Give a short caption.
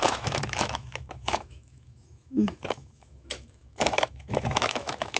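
Plastic snack packet crinkling in irregular bursts, as from chips being taken out for the monkeys.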